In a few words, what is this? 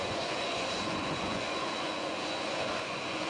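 jet engine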